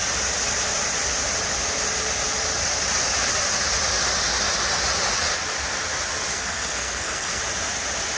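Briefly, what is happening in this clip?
Waterfall's steady rush of falling water.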